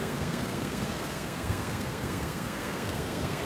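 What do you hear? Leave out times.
Steady heavy rain with thunder rumbling several times.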